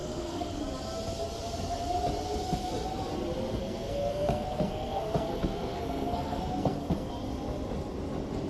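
Hokuso Railway electric commuter train pulling out of the station. The traction motors whine in several tones that slowly rise in pitch as it gathers speed, and the wheels clack sharply over rail joints around the middle. The sound falls away near the end as the last car leaves.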